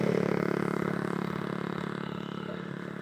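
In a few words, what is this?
engine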